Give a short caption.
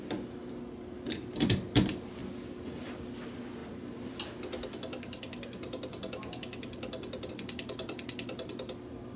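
Sharp switching clicks from a home-built sequencer driving a vintage Otis elevator floor indicator as it steps its lamps from floor to floor.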